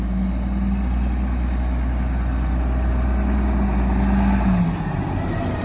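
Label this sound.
garbage truck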